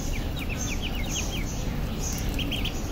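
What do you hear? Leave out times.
A group of ducklings peeping: many short, high chirps in quick, overlapping runs.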